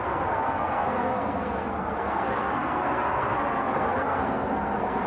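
Steady rush of road traffic from a busy road, swelling slightly in the middle and easing again.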